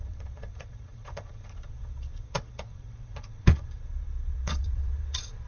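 Small metal clicks and clinks from parts being handled and fitted into a PC's metal chassis. They come irregularly over a low rumble, with one sharp knock, the loudest, about three and a half seconds in.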